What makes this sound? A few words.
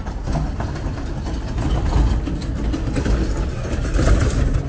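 engine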